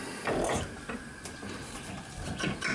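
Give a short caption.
Hammer tapping a disc of 1.2 mm copper sheet round a former held in a vise, working a flange onto a boiler end plate; the copper is still a bit hard. Scattered taps.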